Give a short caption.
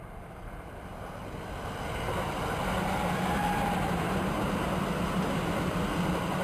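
Kintetsu 23000-series Ise-Shima Liner electric limited express passing.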